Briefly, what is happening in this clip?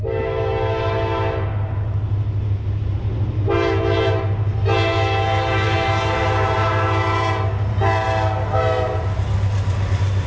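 CSX freight train passing.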